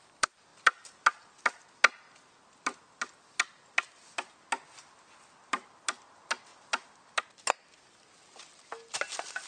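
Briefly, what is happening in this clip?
A blade chopping into wood.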